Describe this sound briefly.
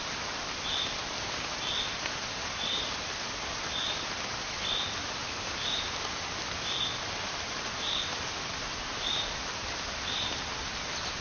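Steady gentle rain.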